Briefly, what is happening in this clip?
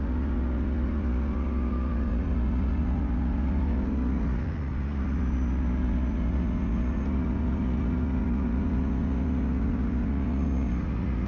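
ATV (four-wheeler) engine running hard, heard from the rider's seat, its pitch rising and falling over and over as the throttle is opened and eased through the snow, with several brief drops when the throttle is let off.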